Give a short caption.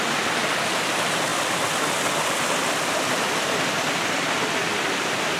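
Water of a small rock cascade pouring into a garden pond, a steady even rush that fades slowly as it goes on.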